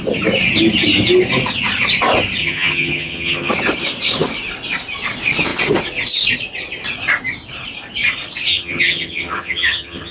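A flock of young chickens peeping and chirping, with wings flapping now and then. A few sharp knocks stand out, the loudest about two and five and a half seconds in.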